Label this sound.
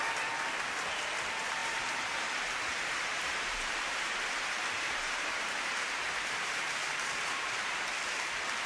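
audience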